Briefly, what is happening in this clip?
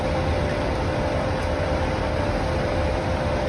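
Steady cockpit noise of an Airbus A220 with its engines running: an even rumble and airflow hum with a steady mid-pitched tone on top.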